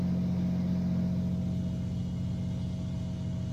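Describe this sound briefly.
Manitex 50128 boom truck crane's engine running steadily as heard from inside the operator's cab while the crane swings.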